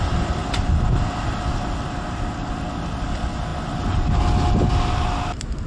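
Wind buffeting the microphone: a steady low rumble with a faint constant tone above it, cutting off about five and a half seconds in.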